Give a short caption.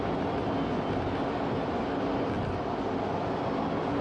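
Road and tyre noise of a car driving at highway speed through a road tunnel, heard from inside the cabin: a loud, steady noise that echoes off the tunnel walls.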